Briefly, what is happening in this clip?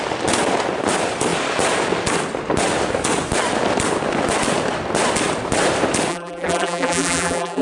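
Tristar 'Midnight Heroes' 100-shot fireworks cake firing.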